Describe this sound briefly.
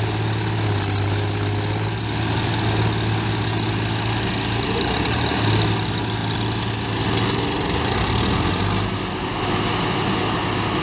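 Two diesel tractor engines working under load as a Swaraj 855 FE tows a Massey Ferguson 245 with a rotavator out of deep mud.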